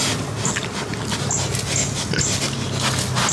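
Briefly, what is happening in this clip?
Pigs snuffling and grunting close by as they root in leaf litter, with many short sharp rustles and clicks.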